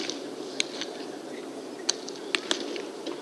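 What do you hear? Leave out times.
Baseballs smacking into leather gloves during catch practice: several sharp, irregularly spaced pops from different pairs of throwers.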